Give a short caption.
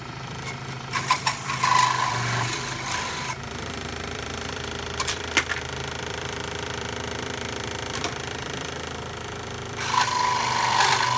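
Scroll saw running with a steady motor hum, its blade cutting through a Nerf Sharpfire's orange plastic shell in several spells of louder, harsher cutting noise.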